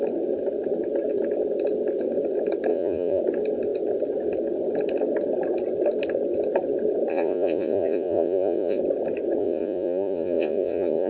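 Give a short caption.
Underwater ambience picked up by a camera submerged in shallow seawater: a steady, muffled water hiss with many faint scattered clicks and crackles.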